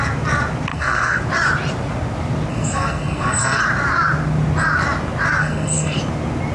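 Blackbirds mobbing a perched owl, giving harsh, scolding alarm calls in clusters of two or three every second or two, with a few short high chips between them.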